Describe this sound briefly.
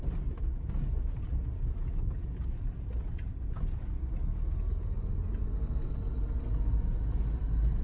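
Steady low engine and road rumble inside the cab of an Isuzu D-Max pickup driving on a rough, potholed lane, with occasional short knocks and rattles as it goes over bumps.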